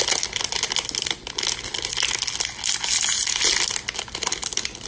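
Crinkly pink plastic accessory packet being torn open and unwrapped by hand, a dense run of crackles and rustles that swell twice in the middle.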